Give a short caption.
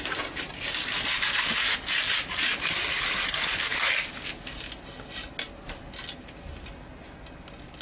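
Sandpaper rubbed by hand in quick back-and-forth strokes over the blade of a graphite hockey stick, roughing up its shiny finish so a coating will bond.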